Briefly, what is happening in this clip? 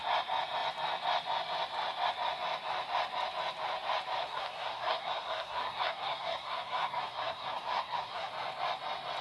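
Sound decoder of a Broadway Limited Imports Great Northern S-2 4-8-4 model steam locomotive playing rapid, steady exhaust chuffs, synchronized with the driving wheels, through its small onboard speaker as the model runs.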